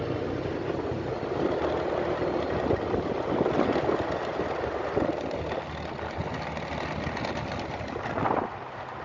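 Motorbike engine running steadily while the bike is ridden along a paved road, with a continuous rush of road and air noise.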